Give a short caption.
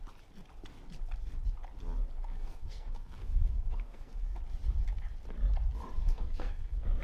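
Jersey cow licking her newborn calf, with a run of short rasping licks.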